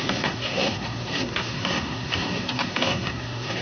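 Irregular small clicks and ticks as fingertips press yarn strands down over the white plastic pegs of a Loopdeloom weaving loom.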